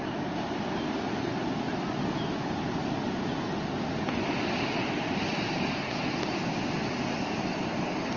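Surf on a sand beach: small waves breaking and washing up the shore in a steady, unbroken rush.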